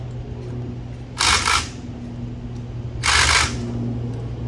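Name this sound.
air blow gun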